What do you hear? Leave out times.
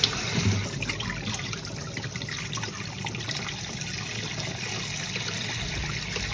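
Kitchen tap running into a plastic bowl of water while vegetables are rubbed and rinsed by hand, with splashing.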